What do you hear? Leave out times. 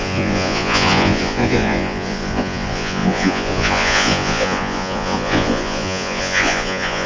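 Steady hum and rush of a small boat's engine at sea, mixed with wind on the microphone, broken by a few sharp knocks and brief indistinct voices.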